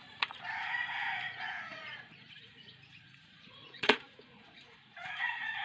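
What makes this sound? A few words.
rooster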